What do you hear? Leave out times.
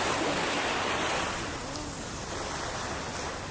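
Small sea waves washing onto a sandy beach.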